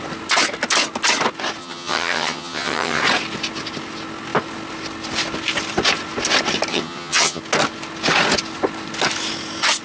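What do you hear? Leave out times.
Wooden boards and tools knocking and clattering on a workbench, many short sharp knocks, over a steady low hum.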